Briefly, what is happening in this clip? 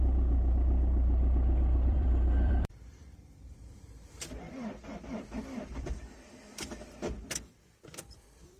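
Peugeot 206 2.0 HDi four-cylinder turbodiesel cold-starting at −15 °C after three glow cycles: the starter cranks briefly.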